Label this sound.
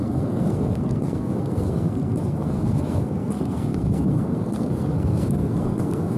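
footsteps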